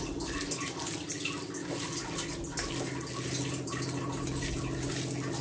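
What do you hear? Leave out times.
A hand squeezing and kneading a moist ground chicken and bread mixture in a steel bowl: irregular soft, wet squelches over a steady low hum.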